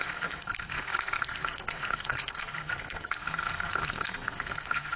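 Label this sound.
wind noise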